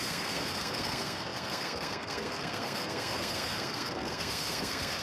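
Blizzard wind of about 70 km/h, gusting past 90 km/h, buffeting the microphone in a steady, loud rush.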